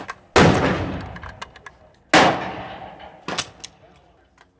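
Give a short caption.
Small-arms gunshots on an outdoor range.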